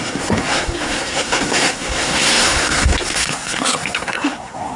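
Footsteps, knocks and scraping rustle from someone walking through the house while holding the camera. About four and a half seconds in, these stop and a quieter steady electrical hum with a faint high whine is left.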